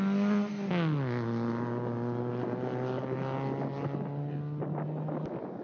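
Race car engine running hard, its note falling steeply about half a second in and then holding a steady lower pitch. It cuts off abruptly near the end, leaving a rough rushing noise.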